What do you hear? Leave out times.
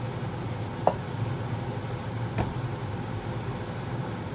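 Steady hum and hiss with a handful of sharp clicks and clinks as a small stainless pot and canister camp stove are handled on a counter.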